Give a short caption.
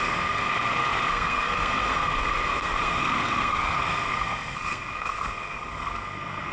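Skis running fast over groomed snow with wind rushing over the microphone.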